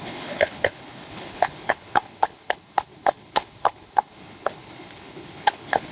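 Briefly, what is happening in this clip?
Chopping with a blade on wood.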